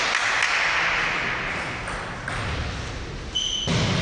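Sports-hall ambience during table tennis play: light clicks of celluloid ping-pong balls over a steady reverberant hubbub, with a short high-pitched squeak near the end.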